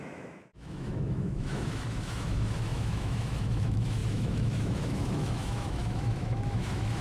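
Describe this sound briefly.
Floodwater rushing in a swollen river and pouring over a flooded road, a steady wash of water noise broken by two short dropouts.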